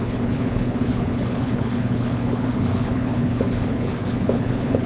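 Dry-erase marker writing on a whiteboard: a run of short, scratchy strokes one after another, over a steady low hum.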